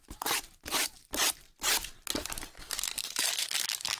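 Trading-card hanger boxes being torn open by hand: a quick string of tearing, crinkling and crunching noises of cardboard and wrapper.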